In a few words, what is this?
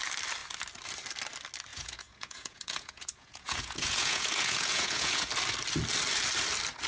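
paper wrapper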